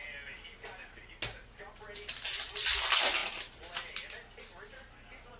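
Trading cards being handled and flipped through by hand: faint scattered clicks, and a louder rustling slide of cards across each other about one and a half seconds in that lasts about a second.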